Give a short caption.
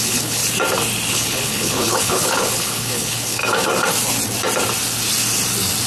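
Beef cubes sizzling in oil in a frying pan as they sear to brown for a stew. A metal spoon stirs and scrapes the pan in several short bursts, with a few sharp clicks against the pan.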